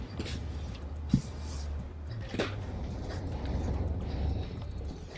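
Cotton jersey T-shirt and curtain tape being handled and smoothed flat on a wooden table: soft fabric rustling, with two light knocks about one and a half and two and a half seconds in, over a low steady hum.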